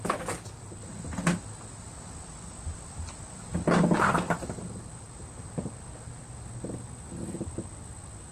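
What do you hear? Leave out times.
Scattered knocks and clinks of hand tools and metal engine parts being handled as a Lawn-Boy mower's Kohler engine is taken apart to reach the recoil starter.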